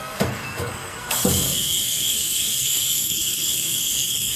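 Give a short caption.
Hannan vacuum forming machine cycling: metal clanks from the frame.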